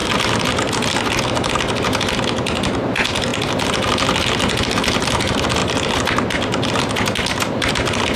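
Fast touch-typing on a Das Keyboard S Professional mechanical keyboard: a dense, continuous run of rapid key clicks with a brief pause about three seconds in.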